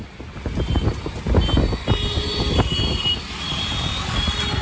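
Road noise from riding in a rickshaw through city traffic: a steady low rumble of the vehicle and passing traffic, with several short high-pitched beeps.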